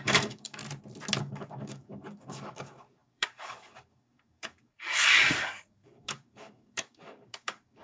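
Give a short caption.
Small neodymium magnetic balls being handled by hand.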